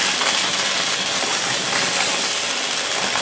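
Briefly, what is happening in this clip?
Dyson ball upright vacuum cleaner running with a steady motor whine, sucking up a pile of small crunchy debris that rattles up through the cleaner head in repeated surges.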